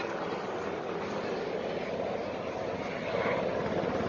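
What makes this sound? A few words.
fan horn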